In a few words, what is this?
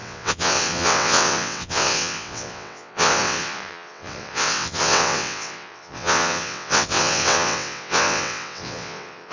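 pistol gunshot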